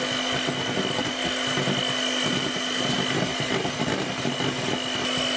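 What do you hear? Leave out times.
Electric hand mixer running steadily, its beaters whisking whipping cream and sugar in a bowl, with an even motor whine. The cream is being beaten until it is very thick.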